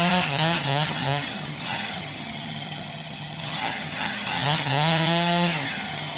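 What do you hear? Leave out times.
Stihl MS 661 two-stroke chainsaw with a 36-inch bar cutting into a thick tree trunk at high revs.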